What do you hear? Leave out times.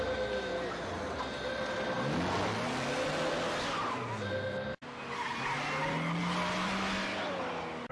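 A van's engine revving hard and changing pitch as it speeds away, with repeated long tyre squeals as it corners.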